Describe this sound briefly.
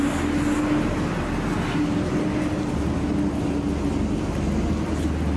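A motor vehicle's engine running.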